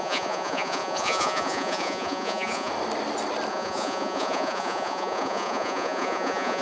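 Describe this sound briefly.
Outdoor ambience: steady high-pitched insect trilling over a constant distant urban hum.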